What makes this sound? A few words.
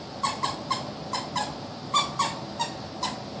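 puppy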